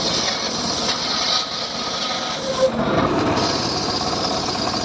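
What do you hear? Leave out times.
Home-built engine-driven saw (srekel) slicing johar wood: a steady machine note alternates with a harsher hiss during each cut, about four cuts in a row.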